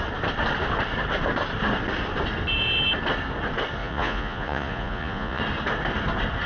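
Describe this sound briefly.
Pakistan Railways passenger coach running as the train pulls out of the station, heard from its open doorway: a steady rail rumble with irregular clicks of the wheels over the track.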